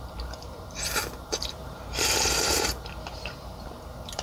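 Close, faint eating sounds: vegetable soup sipped from a wooden spoon and chewed, a short burst about a second in and a longer, louder one just after two seconds.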